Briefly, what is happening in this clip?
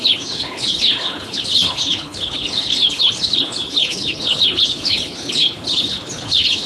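Forest bird chorus: many birds chirping densely and without a break, high-pitched, with a few lower separate calls now and then.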